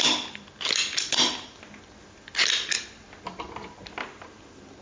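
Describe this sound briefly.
Spring-loaded desoldering pump with a Teflon tip (ZEL OD-25 series) being cocked and fired over and over.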